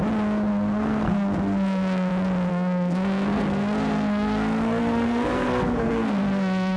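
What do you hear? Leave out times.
Honda Accord Type R's 2.2-litre VTEC four-cylinder engine at high revs on track, heard from inside the cabin.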